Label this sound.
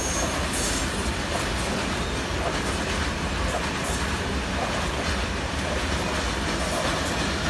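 train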